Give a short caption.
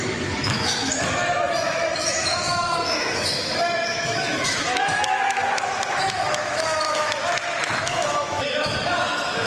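A basketball being dribbled on a hardwood gym floor during live play, with players' voices and calls echoing around the large gym.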